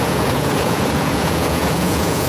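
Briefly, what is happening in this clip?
Snowplow trucks and passing cars on a slushy city road: a steady wash of engine and tyre noise, with a low diesel engine sound underneath.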